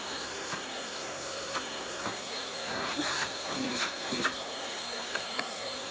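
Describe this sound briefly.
Budget bagged cylinder vacuum cleaner running with a steady motor whine and rushing airflow, during an airflow comparison between two machines.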